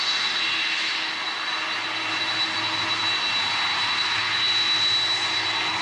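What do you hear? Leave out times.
Jet engines of taxiing airliners running at low power. First an Embraer regional jet's turbofans whine steadily.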